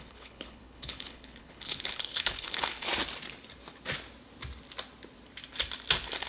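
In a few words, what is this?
card pack wrapper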